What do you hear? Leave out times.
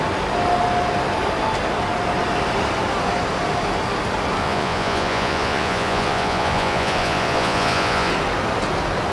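Steady city street noise, a continuous traffic hum.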